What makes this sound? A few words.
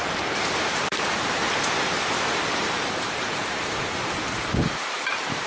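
rain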